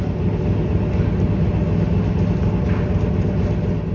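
A steady low mechanical rumble with a faint even hum, like an engine running.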